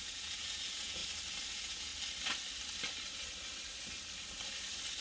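Sausage, peppers and onions sizzling on a Blackstone gas griddle's flat-top: a steady frying hiss, with two faint clicks near the middle.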